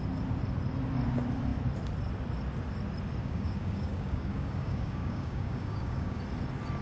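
John Deere 8360R tractor's diesel engine idling steadily. Faint, evenly repeated beeps start near the end.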